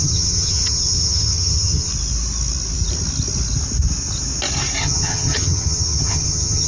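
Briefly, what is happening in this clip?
Crickets chirping steadily in a continuous high-pitched chorus.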